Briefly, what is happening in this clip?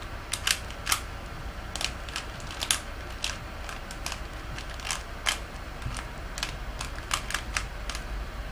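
Plastic 3x3x3 Rubik's Cube being turned fast by hand in a speedsolve: the layers clack in quick, irregular runs of turns with brief pauses between them.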